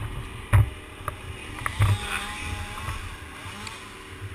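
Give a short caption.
Low rumble of wind and handling on a helmet-mounted camera as a tree climber shifts around the trunk.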